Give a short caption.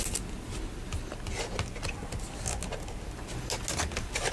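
Trading cards being handled and flipped through by hand.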